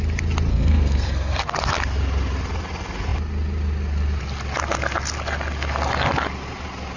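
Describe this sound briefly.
Car idling with a steady low rumble while a tyre rolls over small brittle objects on asphalt, among them a hard-candy lollipop.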